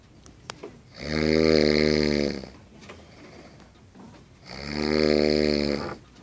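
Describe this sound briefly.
A person snoring.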